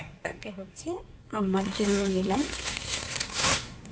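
Clear plastic packaging crinkling as a wrapped piece of fabric is handled. The crackle comes in about two seconds in and is loudest just before the end.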